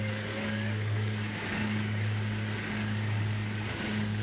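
Twin-turboprop aircraft's engines and propellers droning steadily, heard from inside the cockpit, a deep hum with a slow throb over a constant rushing hiss.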